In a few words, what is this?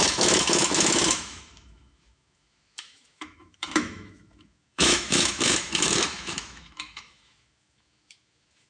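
impact wrench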